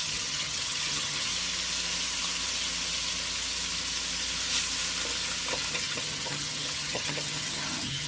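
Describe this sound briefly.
Lamb chunks sizzling in hot oil in an aluminium pot as they are browned, a steady frying hiss. A wooden spatula stirring and turning the meat knocks against the pot a dozen or so times.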